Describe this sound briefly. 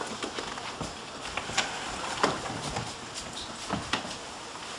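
A limp body dragged across a wooden floor: clothing rustling and shoes scuffing, with irregular knocks and clicks.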